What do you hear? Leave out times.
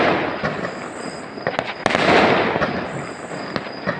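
Aerial fireworks shells bursting one after another, a dense series of sharp bangs, many in quick succession, with crackling between them.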